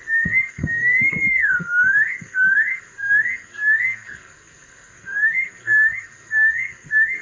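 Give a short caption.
Whistling.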